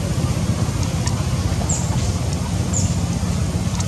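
Outdoor ambience: a steady low rumble with two or three brief, high, falling chirps and a few faint ticks.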